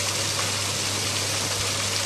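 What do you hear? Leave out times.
Steady rush of an artificial waterfall splashing into a pool.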